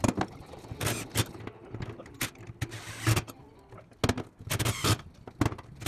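Cordless drill driving screws to fasten a plastic seat onto its mount, in several short runs, with knocks and clatter from handling between them.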